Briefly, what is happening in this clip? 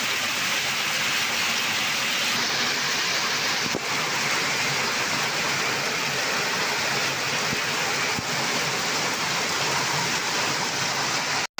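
Heavy downpour of rain.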